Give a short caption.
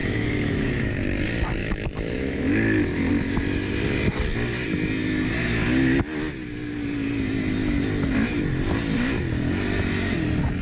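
Racing ATV's engine running hard under constant throttle changes, its pitch rising and falling as it accelerates and backs off over rough dirt trail, with the clatter of the machine over bumps. The engine note drops briefly a couple of times.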